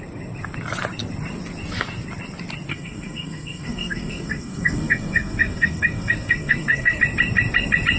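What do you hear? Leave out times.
A bird calling.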